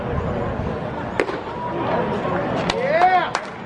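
A pitched baseball smacking into the catcher's leather mitt, one sharp pop about one and a half seconds in, over crowd chatter. Near the end a voice in the crowd gives a call that rises and falls, with a few scattered claps.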